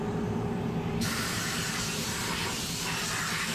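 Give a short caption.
Blast cabinet gun spraying crushed-glass grit onto the aluminium-magnesium parts of a Gast rotary vane aerator.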